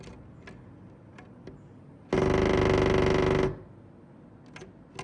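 Black-rumped flameback woodpecker drumming its bill on the wooden window frame it clings to: one very rapid, loud drum roll lasting about a second and a half, starting a little under halfway in. A few faint single taps come before and after the roll.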